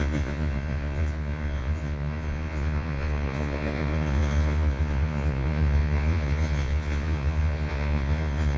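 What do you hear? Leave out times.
Double-stack intermodal container train passing close by: a loud, steady rumble of steel wheels rolling on the rails, with faint regular clicks as the wheels cross the rail joints.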